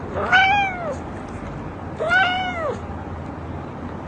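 Domestic cat meowing twice, each meow rising and then falling in pitch, with a third meow starting at the very end.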